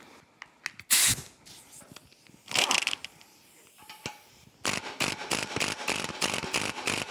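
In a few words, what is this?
gas torch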